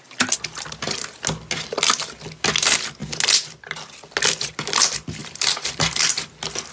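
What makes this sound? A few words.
slime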